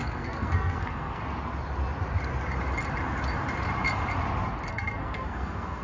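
Steady rumble of road traffic on the overhead bridge, swelling and fading once through the middle, with faint light metallic tinkling.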